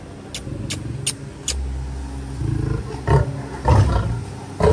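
Lioness growling: a low rumbling from about two seconds in that rises to three loud roaring outbursts near the end. A few sharp clicks come before it.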